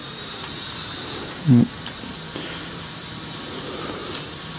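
Lego Power Functions M-motor running with a steady hum from about two seconds in. A sharp click comes near the end as the crane's control lever is worked.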